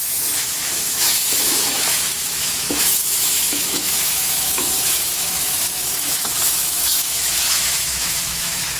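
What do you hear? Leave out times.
Yellow noodles with beef sizzling in a hot wok while a wooden spatula stirs and tosses them, with occasional scrapes of the spatula against the pan.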